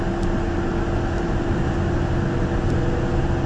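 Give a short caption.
MTR Disneyland Resort Line M-train running along the track, heard from inside the leading car: a steady rumble of wheels on rail under a constant hum.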